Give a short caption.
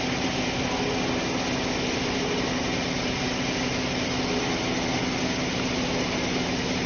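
CNC 32TA automatic sliding panel saw running, its circular blade cutting a wood panel pushed along the sliding table: a steady machine hum with sawing noise.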